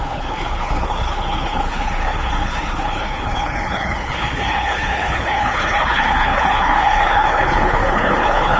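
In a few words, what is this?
traffic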